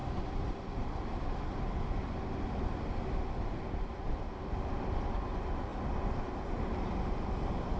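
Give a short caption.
Wind rushing over the rider's microphone on a moving Suzuki motorcycle, with its engine running steadily underneath.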